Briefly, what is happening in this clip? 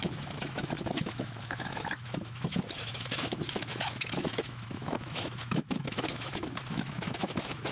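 Irregular metallic clinks and knocks of hand tools and filter canisters as oil and fuel filters are changed on a truck's diesel engine, over a steady low hum.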